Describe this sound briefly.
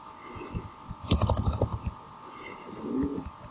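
Computer keyboard being typed on: scattered single keystrokes.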